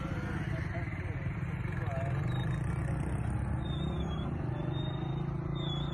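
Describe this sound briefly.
A small motorcycle engine running with a steady low rumble, with voices of people nearby mixed in.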